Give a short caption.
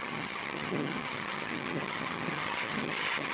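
A Dassault Falcon 50EX's three AlliedSignal TFE731-40 turbofans spooling up for takeoff: a whine rising in pitch over a growing roar.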